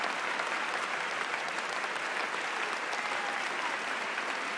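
Large audience applauding steadily, a dense, even clapping that holds through the whole stretch.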